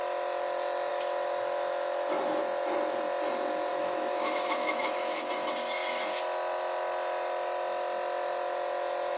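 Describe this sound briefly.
Petrol car engine running during a carbon-cleaning treatment, giving a steady buzzing hum.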